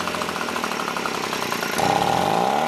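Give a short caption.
Echo PB-265LN leaf blower's small two-stroke engine running, which the owner feels is lacking power.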